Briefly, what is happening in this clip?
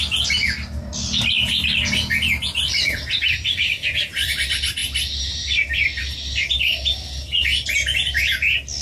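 Many small aviary birds chirping and twittering together in a dense, continuous chorus of high chirps.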